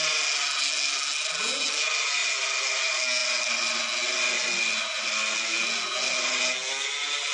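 INECO mini rotary grinder on its lowest speed setting, sanding carved wood with a small sanding drum. The motor gives a steady high whine that wavers slightly in pitch as the drum bears on the wood.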